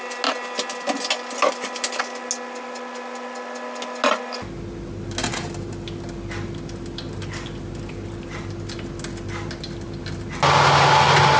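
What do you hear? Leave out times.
Scattered light clicks and taps over a faint steady hum.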